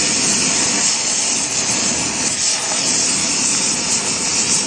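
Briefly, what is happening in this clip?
Gas torch flame hissing steadily while a hot knife tang is burned into a wooden handle.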